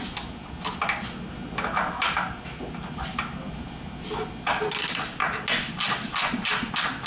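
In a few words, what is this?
ratchet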